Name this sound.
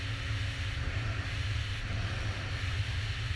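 snowmobile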